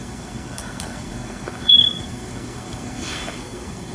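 A single short, high-pitched ping about two seconds in, fading quickly, over faint room noise.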